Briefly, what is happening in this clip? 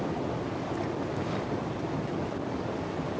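Fast mountain river rapids rushing over rocks: a steady, full whitewater rush.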